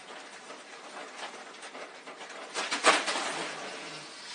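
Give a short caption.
A car running off the road through a chain-link fence and brush, heard from inside the cabin.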